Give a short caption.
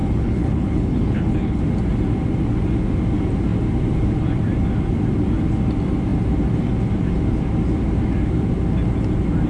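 Steady cabin noise of a Boeing 767-300 airliner in cruise, heard at a window seat over the wing: a deep, even rush of airflow and jet engine drone with a faint, steady higher whine.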